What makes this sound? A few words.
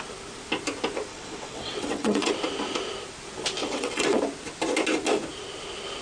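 metal shielding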